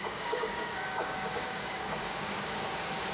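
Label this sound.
train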